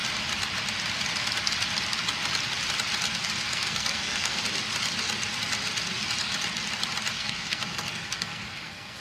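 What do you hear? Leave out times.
Model train of hopper cars rolling past on the layout's track: a steady rush of small metal wheels on rail.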